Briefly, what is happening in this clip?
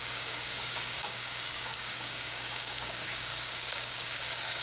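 Potato latkes sizzling steadily as they shallow-fry in hot oil in a stainless steel skillet.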